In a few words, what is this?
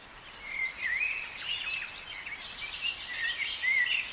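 birds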